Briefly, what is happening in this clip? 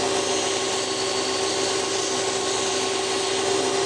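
Knife-making belt grinder starting up.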